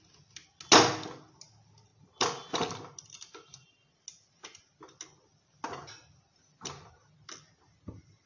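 Cookware clanks and clicks as a cooking pot is covered with its lid: one louder clank with a short ring about half a second in, then a string of lighter, irregular knocks.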